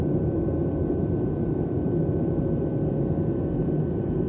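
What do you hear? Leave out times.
Steady in-flight cabin drone of a Boeing 737-700: the CFM56-7B turbofans and airflow.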